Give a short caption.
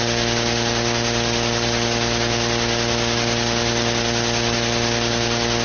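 Steady electrical mains hum and buzz over a constant hiss, with no other sound.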